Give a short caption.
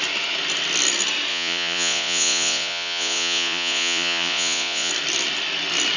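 Electric hand mixer running steadily at speed, its wire beaters whipping chilled cream in a glass bowl, with irregular scraping ticks as the beaters hit the glass.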